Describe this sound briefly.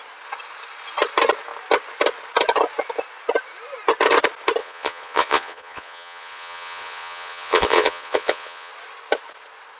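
Aerial fireworks shells bursting: sharp bangs and crackles in quick, irregular clusters separated by short gaps.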